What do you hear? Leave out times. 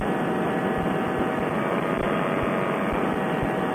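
Paramotor's Fresh Breeze Monster two-stroke engine and propeller running steadily in cruising flight, a constant drone with a hum.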